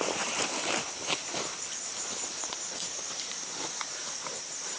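Footsteps crunching on dry leaf litter and twigs as a person walks up and kneels, mostly in the first second and a half, with a sharp click about three seconds in. Insects trill steadily underneath.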